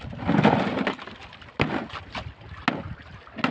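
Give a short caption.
Block ice being broken up with a hand-held club in a plastic basin.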